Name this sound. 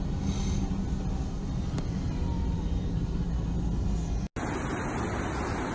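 waterfall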